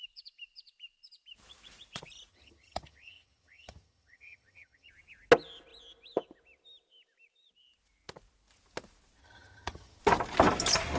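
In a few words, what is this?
birds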